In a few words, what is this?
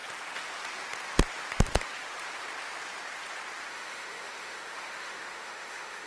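audience applause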